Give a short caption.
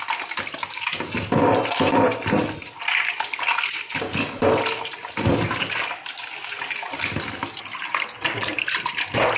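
Hands kneading and squeezing raw goat intestines with salt in a steel bowl of water, giving irregular wet squelching and splashing.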